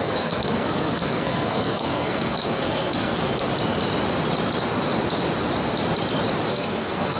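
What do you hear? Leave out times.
Tropical rainforest insect chorus: a steady, pulsing high buzz of crickets or similar insects over an even background hiss, with a few short bird chirps.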